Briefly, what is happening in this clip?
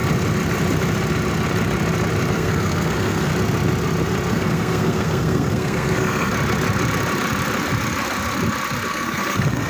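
Motorcycle engine running steadily while it is ridden along a wet road.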